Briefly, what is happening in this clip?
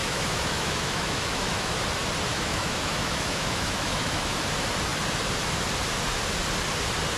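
Crum Creek Falls running high after heavy rain: a steady, full rush of water pouring over the falls.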